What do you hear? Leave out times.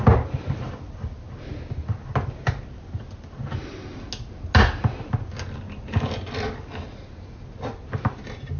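Small tins being handled on a wooden tabletop: rustling and knocks.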